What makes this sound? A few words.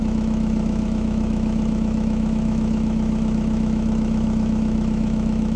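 boat engine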